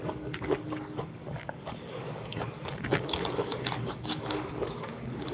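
Small kitchen knife paring the skin off a large, firm ambarella (kedondong), a run of irregular crisp cutting and scraping clicks, mixed with the crunchy chewing of a mouthful of the fruit. A sharper, louder crack near the end as a strip of peel comes away.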